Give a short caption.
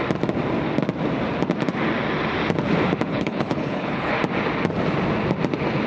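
Fireworks display going off.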